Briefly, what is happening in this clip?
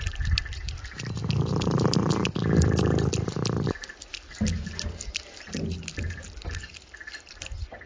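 A domestic cat eating wet food from a metal bowl: quick, wet chewing and licking clicks throughout.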